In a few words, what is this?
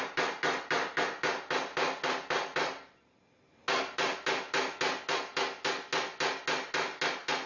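hammer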